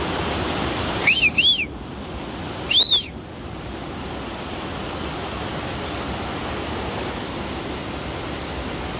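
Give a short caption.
Mountain stream rushing over boulders below a waterfall, a steady hiss of water.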